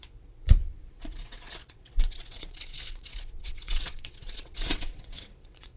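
Foil wrapper of a Bowman Chrome jumbo card pack being torn open and crinkled by hand, in several rips from about one and a half seconds in until about five seconds. It follows a louder dull thump about a second in.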